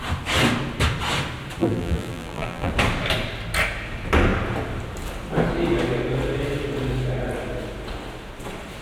Ascolto il tuo cuore, città. I listen to your heart, city. **Several chapters SCROLL DOWN for all recordings ** - I’m walking in the rain in the time of COVID19 Soundwalk
"I’m walking in the rain in the time of COVID19" Soundwalk
Chapter LI of Ascolto il tuo cuore, città. I listen to your heart, city
Monday April 20th 2020. San Salvario district Turin, walking to Corso Vittorio Emanuele II and back, forty one days after emergency disposition due to the epidemic of COVID19.
Start at 4:15 p.m. end at 4:43 p.m. duration of recording 28’00”
The entire path is associated with a synchronized GPS track recorded in the (kmz, kml, gpx) files downloadable here: